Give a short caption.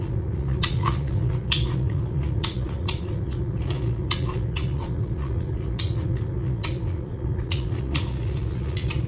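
Raw carrot stick bitten and chewed close to the microphone, with many crisp, sharp crunches, over a steady low hum.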